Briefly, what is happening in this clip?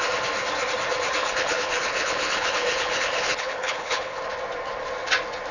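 Aluminium die cavity being hand-sanded with abrasive paper, rubbed back and forth along the half-round groove to polish out tool marks.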